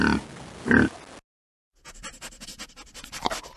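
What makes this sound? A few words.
pig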